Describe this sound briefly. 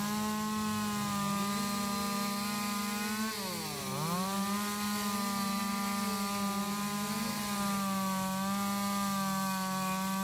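Two-stroke gas chainsaw running at high revs as it carves into a log.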